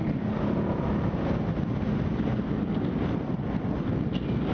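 Wind rushing over the microphone of a moving sport bike, with its engine underneath. The steady engine note falls away just after the start as the bike slows and leans into a turn.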